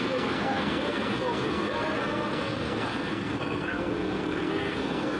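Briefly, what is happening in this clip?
A field of Sportsman stock cars racing, their engines running hard.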